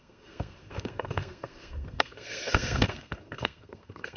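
Handling noises close to the microphone: a string of sharp clicks and knocks, with a burst of rustling a little past the middle.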